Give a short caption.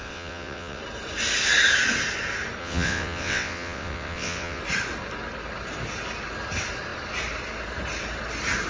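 Articulated truck's diesel engine running low and steady as the tractor-trailer reverses slowly.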